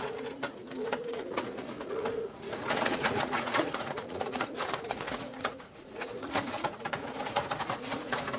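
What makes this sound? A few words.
pigeon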